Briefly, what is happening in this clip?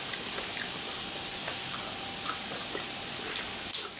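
Chewing and crisp crunching of grilled squid tentacles wrapped in fresh leaves, with scattered short crunches and a few sharper clicks, over the steady hiss of squid sizzling on a smokeless tabletop grill.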